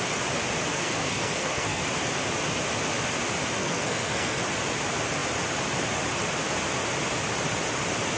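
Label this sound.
waterfall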